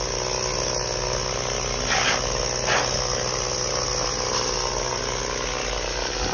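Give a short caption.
A faint steady hum.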